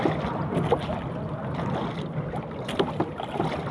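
Wind on the microphone and sea water moving around a small outrigger fishing boat, with a steady low rumble and a few sharp knocks, about a second in and near three seconds in, as the handline is hauled.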